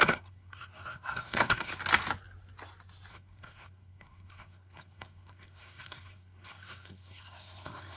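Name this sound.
die-cutting machine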